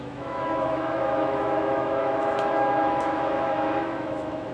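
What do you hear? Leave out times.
An approaching CSX diesel locomotive's multi-chime air horn sounds four long blasts, the last two clearly louder as the train nears. A steady low rumble from the train runs underneath.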